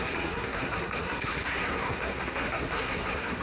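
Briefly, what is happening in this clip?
Walking tractor engine running steadily, driving a rope hoist that lifts buckets of concrete.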